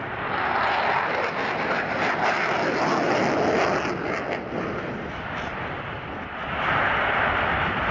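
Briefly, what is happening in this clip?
Jet roar from a Boeing F/A-18 Super Hornet's twin General Electric F414 turbofan engines as it manoeuvres in tight turns. The roar is continuous and rises and falls several times as the jet turns and passes.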